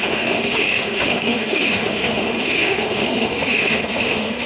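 Jets of milk squirting into a steel pail partly filled with milk as a buffalo is milked by hand, a short hissing squirt about once a second.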